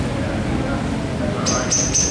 St Anne´s Church, Prague - Birdsong and Voices, Outside St Anne´s Church, Prague
24 June 2011, 12:30